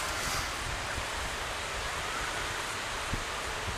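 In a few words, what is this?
straw rustling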